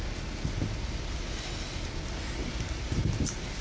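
Steady low room hum with soft handling noises as sandals are moved on a tabletop, including a few light knocks and a small click about three seconds in.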